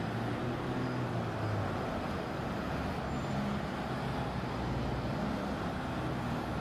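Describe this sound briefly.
A convoy of cars and SUVs driving past on a road, with engine and tyre noise throughout.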